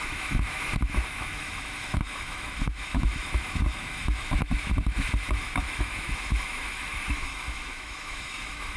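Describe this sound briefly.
Wakeboard planing over choppy water behind a cable tow: a steady hiss of water spray with frequent, uneven low thumps and buffeting.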